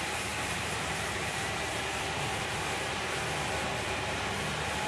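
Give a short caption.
A plastic pelletizing line running: the steady drone of its extruder and drive motors, with a few steady whining tones over a constant hiss.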